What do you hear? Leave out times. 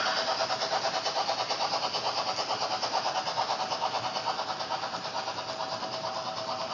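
HO-scale model steam locomotive and tank-wagon train running on layout track.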